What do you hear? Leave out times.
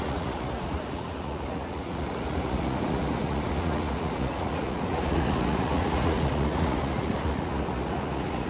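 Pacific Ocean surf breaking and washing over a rocky shore.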